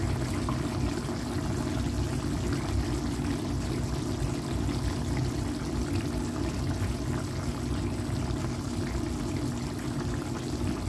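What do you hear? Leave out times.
Curry chicken simmering in a pot, the gravy bubbling steadily.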